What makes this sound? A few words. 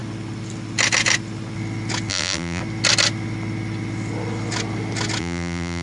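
camera shutter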